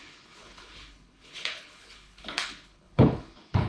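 A white board being handled and set into a flat-pack wardrobe cabinet: light rustling and scraping, then a series of knocks, ending in two heavy hollow thumps about half a second apart as the board hits the cabinet's panels.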